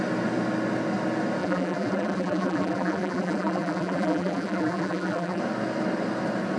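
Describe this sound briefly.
A 12 V computer fan running steadily after a thermostat switched it on for cooling: an even hum with one constant tone over a wash of air noise.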